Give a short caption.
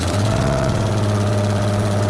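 Cold start of a Gravely 818T riding tractor's Onan engine. The starter cranks briefly.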